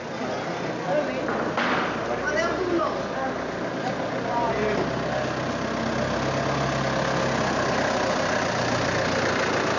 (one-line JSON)
{"title": "Carrer Sant Rafael, Tàrbena, Alicante, Espagne - Tàrbena - Espagne - Ambiance du soir sur la place du village.", "date": "2022-07-22 21:00:00", "description": "Tàrbena - Province d'allocante - Espagne\nAmbiance du soir sur la place du village.\nZOOM F3 + AKG C451B", "latitude": "38.69", "longitude": "-0.10", "altitude": "561", "timezone": "Europe/Madrid"}